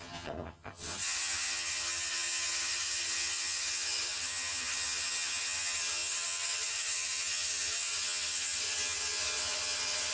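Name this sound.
power saw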